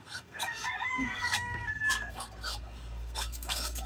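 A rooster crowing once, a held call of nearly two seconds starting about half a second in, over short scrapes and knocks from a shovel worked along a concrete floor.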